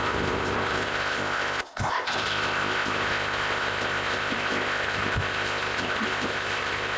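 A tractor engine running steadily, briefly cut off about two seconds in and then running on.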